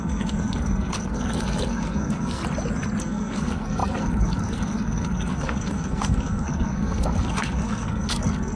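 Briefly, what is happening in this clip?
Water running over rocks, a steady low rush with scattered sharp drips and splashes. A steady high-pitched tone sits above it throughout.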